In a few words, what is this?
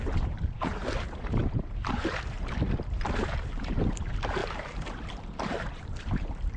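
canoe paddling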